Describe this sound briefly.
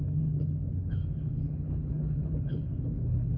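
Boat engine running with a steady low hum.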